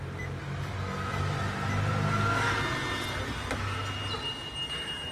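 A motor vehicle running close by in street traffic, a steady low hum that grows louder about halfway through and then eases off as it passes.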